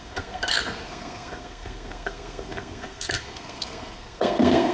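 Hand socket ratchet clicking in small strokes as bolts are backed out of the secondary clutch, then a loud metal clank near the end.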